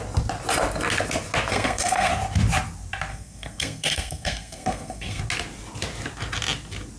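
Hands handling a bare FL-Esports MK870 keyboard kit, its smoke ABS case and steel plate without switches or keycaps, while a USB-C cable is plugged in: a run of small clicks, taps and knocks, with one heavier thump about two and a half seconds in, thinning out in the second half.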